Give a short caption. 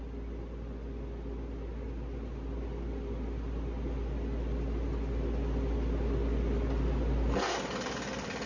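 Steady mechanical hum of a machine running, slowly growing louder.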